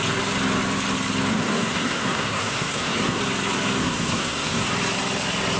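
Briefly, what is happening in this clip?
Small gasoline engine of a portable cement mixer running steadily, turning the drum as it mixes a batch of concrete.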